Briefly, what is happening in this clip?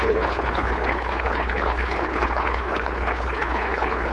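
Audience applauding.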